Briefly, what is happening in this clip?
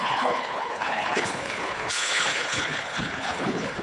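Several voices shouting and calling over one another on a rugby pitch, none clearly intelligible.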